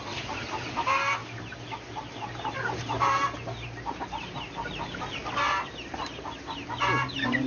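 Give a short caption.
Village chickens (ayam kampung) in a coop calling.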